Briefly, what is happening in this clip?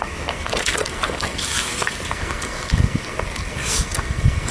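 Welsh Springer Spaniel splashing with its muzzle in shallow muddy ditch water: a run of small, irregular splashes and sloshes.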